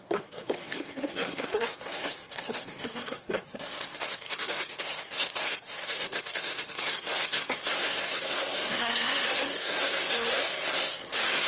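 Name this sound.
packing paper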